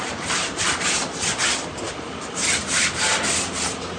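Wood being worked by hand: a run of quick, uneven scraping strokes, about three a second, as timber or plywood is sawn or rasped in a carpentry workshop.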